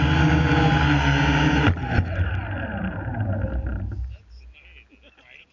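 Quadcopter's electric motors and propellers whining at full throttle as the battery runs dry. About two seconds in it hits the ground with a knock, and the motors wind down in a falling whine that fades out over the next two seconds.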